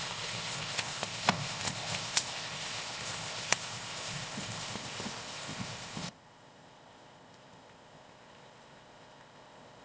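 Wood fire crackling in a tent stove (bukhari) with its door open: sharp pops over a steady hiss. It cuts off about six seconds in to a faint, steady background.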